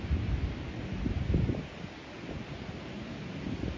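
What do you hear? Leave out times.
Ocean surf breaking and washing up the beach in a steady rush.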